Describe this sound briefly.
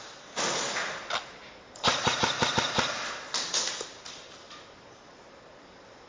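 Airsoft electric rifles (AEGs) firing in about five short bursts: the motor whirs and the gearbox cycles rapidly as each burst fires.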